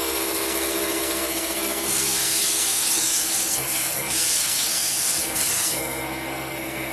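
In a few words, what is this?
compressed air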